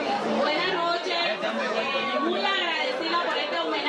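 Speech: a woman talking through a microphone and PA, with crowd chatter.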